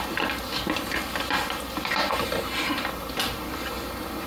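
Metal spoon scraping the leftovers out of a foil MRE retort pouch: a run of irregular short scrapes and clicks.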